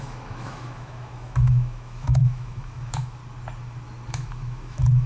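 Computer mouse and keyboard clicks: about half a dozen separate clicks, the three loudest with a dull thump, over a faint steady hum.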